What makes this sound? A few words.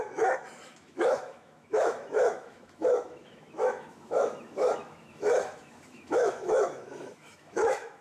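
dog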